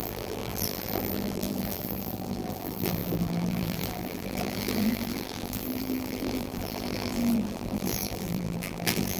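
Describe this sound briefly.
Rotary milking parlour machinery running: a steady hum that drifts slowly up and down in pitch, with scattered clicks and short hisses of air from the milking units.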